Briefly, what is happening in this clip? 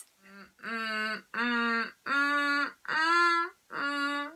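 A woman's creaky hums, vocal fry behind a closed-mouth hum, sung as a vocal exercise up and down a minor pentatonic scale.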